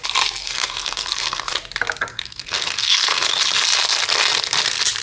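Aluminium foil packing crinkling as it is pulled and unfolded out of a plastic bottle by hand, a crackle of many small clicks that grows louder and denser about halfway through.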